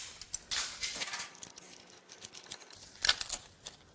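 Light metallic clicks and rattles, coming in a few scattered clusters: a steel timing chain and its parts being handled and worked off the engine by hand.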